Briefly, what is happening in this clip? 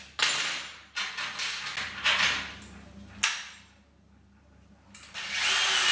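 Handling noise.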